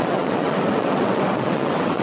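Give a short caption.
Ocean surf washing onto a low-tide beach: a steady, unbroken rushing wash that swells and eases gently, with no single wave breaking sharply.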